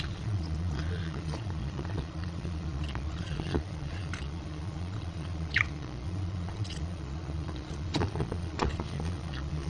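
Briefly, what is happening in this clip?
Close-miked chewing and biting of duck and rice, with scattered small wet clicks and crunches, over a steady low hum.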